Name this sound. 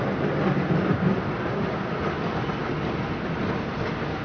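tram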